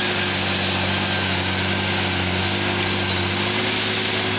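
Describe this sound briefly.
Deutz-Fahr tractor's diesel engine running steadily under load while pulling a reversible mounted plough through the soil, its note shifting slightly a couple of times.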